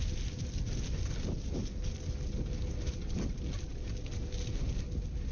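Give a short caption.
Wind buffeting the microphone of a camera on a bike moving along a dirt trail, a loud steady rumble mixed with the crackle and rattle of the ride over leaves and dirt. A faint steady hum runs underneath.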